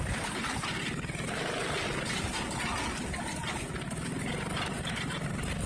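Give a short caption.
Off-road go-kart's small engine running as the kart drives along a dirt trail: a loud, steady, noisy drone with many small knocks.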